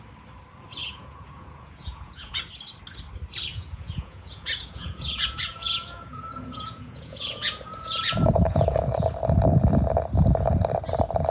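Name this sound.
rooster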